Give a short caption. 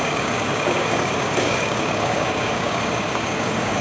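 Large diesel fire engine idling steadily close by, with a few sharp clicks and knocks along the way.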